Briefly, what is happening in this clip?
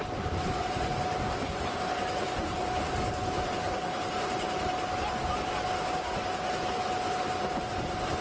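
Narrow-gauge train hauled by an Mk45 diesel locomotive, heard from an open coach: a steady running noise of engine, wheels and track, with a steady whine throughout.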